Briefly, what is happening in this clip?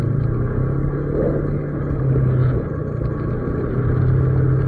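A vehicle's engine running as it drives along a rough dirt road, its note rising and falling with the throttle.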